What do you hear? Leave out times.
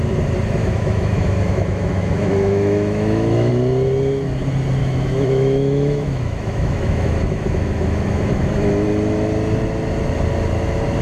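Sport bike engine running at highway speed, its pitch rising and falling several times as the throttle is worked, over a steady rush of wind and road noise.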